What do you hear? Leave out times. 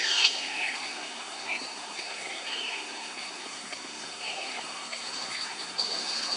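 Small birds chirping in woodland: many short, high, quickly sweeping chirps and calls, scattered and overlapping, over a faint steady hum.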